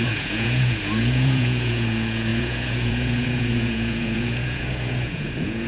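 Yamaha jet ski engine running at speed over a steady rush of water. Its pitch dips and climbs several times in the first second, holds steady, then dips and climbs again near the end as the throttle is eased and opened.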